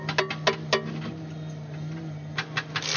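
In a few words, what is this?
hammer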